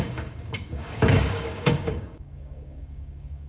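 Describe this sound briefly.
A metal baking tray is slid onto an oven rack with a run of knocks and clatter.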